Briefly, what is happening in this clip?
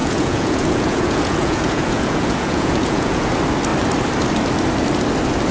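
Steady, even hiss of an ambient winter-storm soundscape, rain-like in character, with a low band of rumble beneath it and a few faint, scattered ticks.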